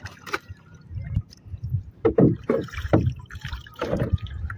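Water splashing and gurgling against the hull of a small outrigger boat, in irregular surges, with a sharp knock or two near the start.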